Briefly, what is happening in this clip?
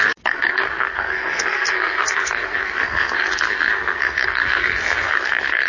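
Dense chorus of frogs calling in a flooded rice field at night, a steady mass of fast-pulsing calls.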